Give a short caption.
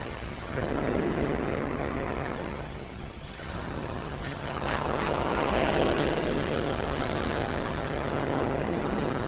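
Small sea waves breaking and washing up a sandy beach.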